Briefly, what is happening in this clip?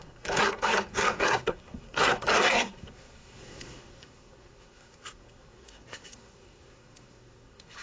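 Hand-sanding a small plastic part on a sheet of sandpaper laid flat on a tile: rapid back-and-forth scraping strokes in two long spells, with a few clicks and handling of parts in the pause between them.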